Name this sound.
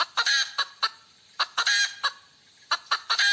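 chicken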